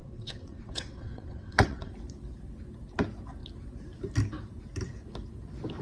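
A person chewing a mouthful of soft fish, with about half a dozen short, sharp mouth clicks and smacks spread through it.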